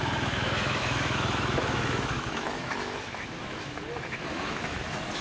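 Off-road motorcycle engine running at a steady pitch, dropping off about two and a half seconds in, with people's voices around it.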